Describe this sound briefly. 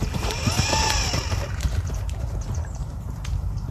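Hoofbeats of a horse trotting on a rubber-chip arena surface.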